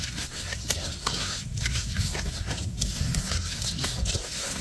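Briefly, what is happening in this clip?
Hands kneading and rubbing a wet chili marinade into the skin of a raw pig's head, with soft wet squishes and many small clicks over a low, steady rumble.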